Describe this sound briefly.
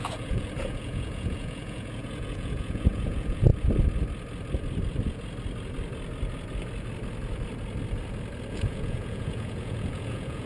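Ford F-350 pickup's engine idling steadily.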